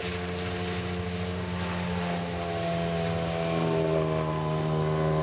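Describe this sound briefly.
5 hp outboard motor pushing an inflatable boat at speed.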